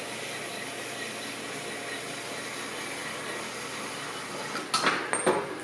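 Metal-cutting bandsaw running steadily as it cuts through the lathe spider's metal body, with a few sharp knocks about five seconds in.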